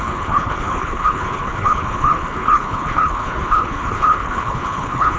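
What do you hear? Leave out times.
An animal calling.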